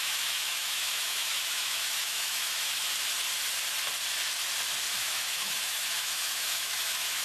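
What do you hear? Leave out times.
Pan-fried tofu cubes, enoki mushrooms and a soy-chili sauce sizzling steadily in hot oil as they are stirred with wooden spatulas; the seasoning is boiling down around the tofu.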